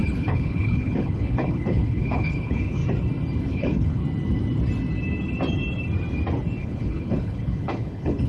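Passenger train coaches rolling past slowly: a steady low rumble with irregular wheel clacks over rail joints, and a thin high wheel squeal that comes and goes.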